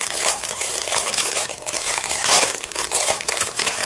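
Plastic wrapper of a Hostess cupcake crinkling and crackling in the hands as it is worked at to tear it open, with a few louder crackles along the way.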